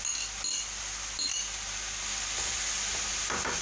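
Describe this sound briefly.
Sliced mushrooms being scraped off a plate into a hot frying pan of turkey and onion. A utensil clinks sharply against the dish and pan several times, over a steady frying sizzle.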